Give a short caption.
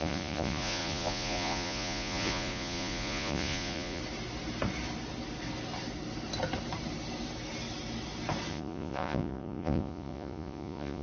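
A utensil stirring and scraping in a pan on the stove, with a run of short clicks and knocks against the pan, over a steady hiss.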